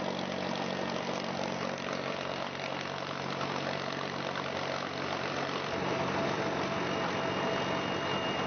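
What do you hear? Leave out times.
CH-53E Super Stallion helicopter running in flight: a loud, steady rush of turbine and rotor noise heard from inside the cabin with the rear ramp open. Its tone shifts abruptly a few times.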